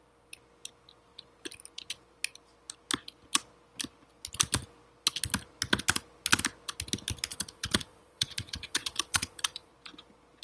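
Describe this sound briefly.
Typing on a computer keyboard.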